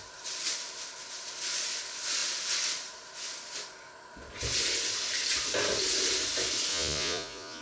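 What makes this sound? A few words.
water tap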